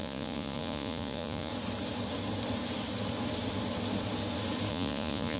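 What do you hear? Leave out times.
Food frying in a pan on the stove as it is stirred: a steady hiss over a constant low hum.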